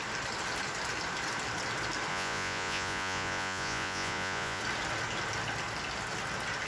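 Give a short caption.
Steady rushing of water, with a faint patter of drops throughout, like heavy rain or water running.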